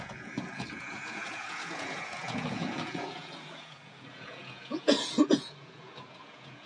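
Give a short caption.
Model railway locomotive running along the track: a steady rushing whirr of its electric motor and wheels.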